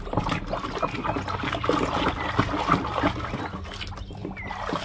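Wet squelching and trickling water as thick mud is rubbed and washed off a toy by hand, with many small crackling clicks.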